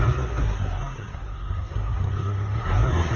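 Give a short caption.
Volkswagen Golf Mk2 GTI engine idling through its exhaust.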